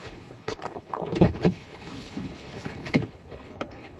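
Knocks, rustles and clicks of a person moving in a minivan's driver seat and opening the driver's door, with a low thump about one and a half seconds in and a sharp click about three seconds in.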